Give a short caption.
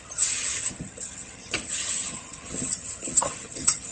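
Wooden rolling pin rolling out chapati dough on a round wooden board.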